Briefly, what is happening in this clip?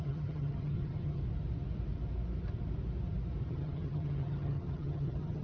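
Automatic car-wash tunnel noise heard from inside the car at the tunnel exit: a loud, steady, deep rumble with a hissing wash over it.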